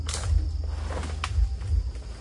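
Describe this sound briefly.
A series of sharp knocks at an uneven pace: four loud ones and a few fainter ones between.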